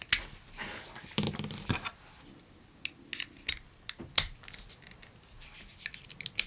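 Handling noise of small equipment close to the microphone: scattered sharp clicks and short rustles. The loudest click comes about four seconds in, with a patch of rustling about a second in.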